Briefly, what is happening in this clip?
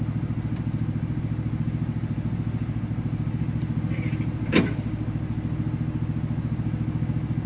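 Heavy diesel engine idling with a steady, even drone, heard from inside the truck cab.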